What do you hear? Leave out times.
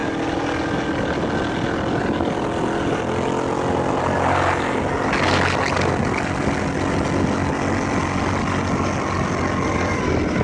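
Motorboat engine running steadily.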